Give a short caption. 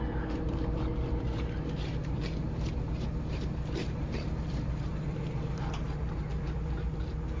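Fishing boat's engine running with a steady low hum.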